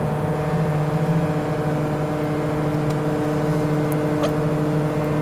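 A steady low electrical hum with a few faint, small clicks of plastic parts being handled as a cooling fan's rotor is fitted back into its frame.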